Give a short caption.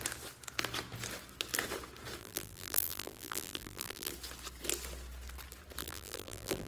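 Hands kneading and squeezing a mass of white foamy slime, giving an irregular run of sticky crackles and small pops as it is folded and pulled apart.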